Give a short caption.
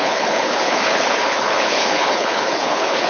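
O scale model train running on the layout's track: a steady whir and rumble from the locomotive motor and the wheels on the rails.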